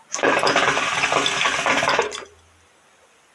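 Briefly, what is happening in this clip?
Hookah water bubbling in the glass base as smoke is drawn through the hose.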